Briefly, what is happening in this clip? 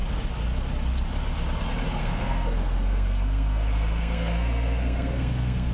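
A motor vehicle running, with a steady, loud low rumble and engine hum.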